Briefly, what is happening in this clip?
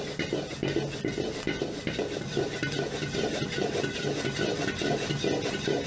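Metal wok ladle scraping and clattering against a carbon-steel wok as fried rice is tossed and stir-fried, with steady sizzling of the rice in hot oil.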